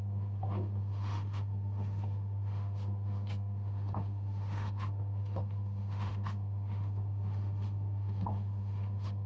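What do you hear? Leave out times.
Hands kneading raw minced meat with chopped onion, chilies and spices in a bowl: wet squishing and crunching, with a few sharp clicks against the bowl. A steady low hum runs underneath.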